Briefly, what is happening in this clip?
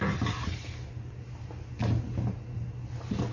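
Knife chopping on a wooden cutting board: scattered single cuts.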